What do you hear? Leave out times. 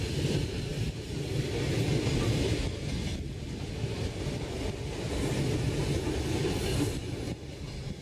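Electric commuter train passing close by: a steady rumble of wheels on the rails with clickety-clack over the rail joints, swelling and dipping a few times as the carriages go past.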